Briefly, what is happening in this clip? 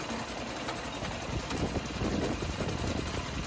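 The engine of a small miniature-railway locomotive running steadily as it moves a wagon along the track, a continuous low rumble with no pauses.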